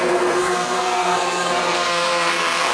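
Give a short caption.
Engines of 1600cc off-road race buggies, air-cooled VW flat-fours, running hard around the dirt track, their pitch rising and falling as they rev through the turns.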